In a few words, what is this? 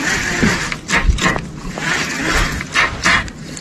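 fishing reel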